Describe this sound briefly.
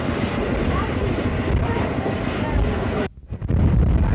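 Outdoor crowd ambience: indistinct voices with wind buffeting the microphone.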